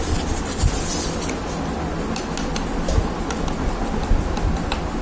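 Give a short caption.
Paper and plastic packaging handled by hand: rustling and sliding, with a few sharp light clicks and taps, over a steady low room hum.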